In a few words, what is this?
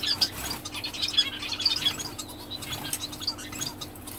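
finches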